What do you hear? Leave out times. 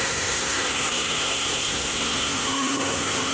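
Tormach 1100M CNC mill cutting an aluminium plate: the spindle and end mill run under a steady hiss.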